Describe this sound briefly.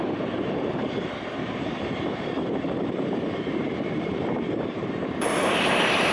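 Jet airliner engines.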